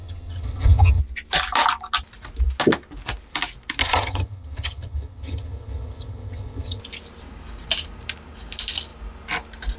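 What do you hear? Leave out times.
A thin metal pick scraping and prying hardened mud off a rusted SA-26 submachine gun: irregular scratches, ticks and small crumbling clicks as clods break away.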